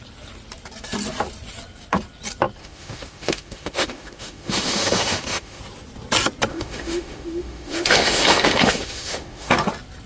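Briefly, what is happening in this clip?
Scattered light taps, knocks and scraping from hand work.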